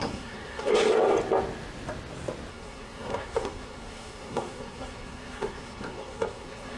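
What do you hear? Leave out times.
Hand tap in a T-handle tap wrench being worked back and forth to re-cut a damaged 10-24 thread in sheet metal, making irregular small metallic clicks and scrapes.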